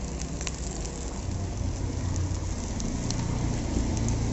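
Open wood fire crackling under a pan of fish frying in oil, with scattered sharp crackles and a low rumble that builds from about one and a half seconds in.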